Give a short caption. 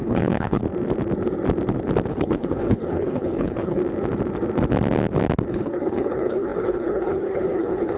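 Wind rush and road rumble on a camera mounted on a road bike riding in a fast group at about 35 km/h, with a constant droning hum.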